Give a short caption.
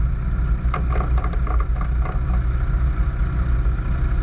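Alpi Pioneer 200 light aircraft's engine and propeller running steadily as the plane taxis, heard from under the wing with a heavy low rumble from the prop wash on the microphone.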